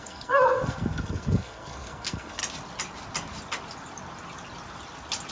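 Pool filter's cascade trickling steadily into a kiddie pool, with dripping and sloshing as a husky wades and dips her head under the water. A brief high vocal sound comes about half a second in.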